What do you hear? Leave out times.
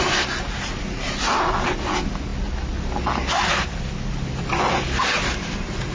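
Felt being tucked into grooves cut in a polystyrene pumpkin with a small pointed tool.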